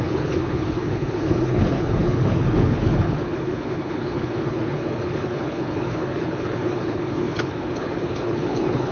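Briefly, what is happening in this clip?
Steady engine and road noise of a car driving in traffic, heard from inside the cabin.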